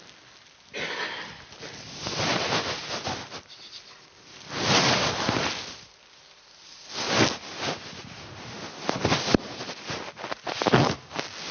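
Irregular rustling of a fabric jacket being handled and taken off close to a microphone, in several uneven bursts with a few clicks of handling noise toward the end.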